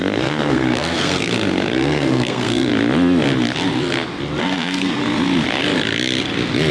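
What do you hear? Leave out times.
Supercross dirt bikes' four-stroke single-cylinder engines revving up and down continuously, the pitch rising and falling over and over as riders get on and off the throttle, with several bikes overlapping.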